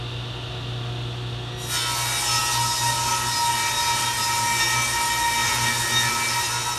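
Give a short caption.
Craftsman table saw running with its blade spinning free.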